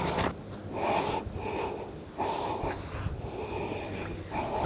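A person breathing close to the microphone, faint, with a breath about every second.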